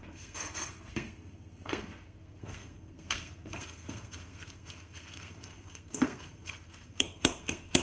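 A hand tossing dressed lettuce leaves in a glass bowl: soft rustles of leaves with scattered light clicks and taps, and a quick run of sharper clicks near the end.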